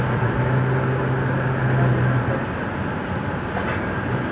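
Stadtbahn light-rail car running along street track, heard from inside the passenger compartment: a steady rolling and running noise. A low steady hum sits under it and stops about two and a half seconds in.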